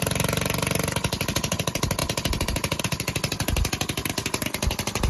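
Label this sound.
outboard motor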